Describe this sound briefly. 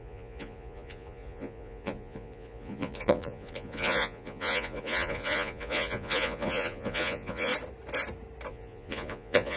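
A screwdriver driving number 6 self-tapping screws by hand into a metal panel. Scattered clicks and scraping come first.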